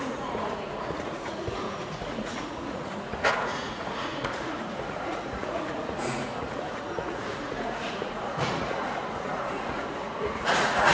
entering the Offices: from street, into the main hall, crossing the cafeteria, and then into the elevators